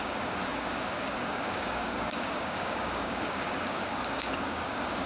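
Kitchen scissors snipping through folded sheets of pre-cooked flatbread dough: three sharp clicks as the blades close, about two seconds apart, over a steady background hiss.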